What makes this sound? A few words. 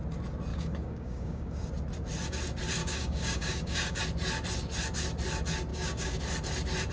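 sandpaper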